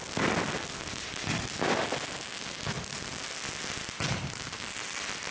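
Nico Supreme Double Shots consumer firework tubes firing in a row: a steady hiss of spark sprays broken by repeated sharp pops and bursts, about one a second.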